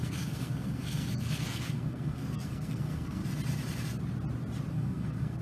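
Paintbrush rubbing through acrylic paint on a plastic palette plate: two stretches of soft, scratchy scrubbing, over a steady low hum.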